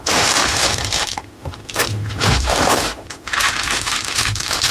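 Clear plastic packaging crinkling in irregular bursts as a wrapped component is handled and unwrapped, with one sharper crack about midway.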